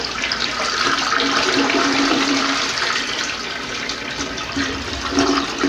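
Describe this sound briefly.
1993 Mansfield Alto low-flow toilet flushing a load of toilet paper down.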